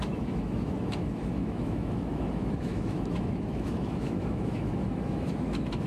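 Steady low rumble inside an Airbus A320 cabin on final approach: engine and airflow noise with flaps extended and landing gear down, heard at a window seat behind the wing. A few faint ticks sound over it.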